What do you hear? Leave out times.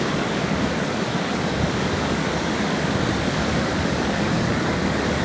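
Ocean surf breaking and washing up a sandy beach: a steady, unbroken rush of noise with no clear rise and fall of single waves.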